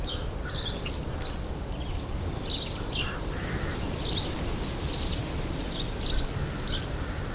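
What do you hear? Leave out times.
Small songbird chirping.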